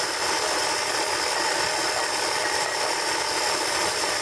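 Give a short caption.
A few short knocks.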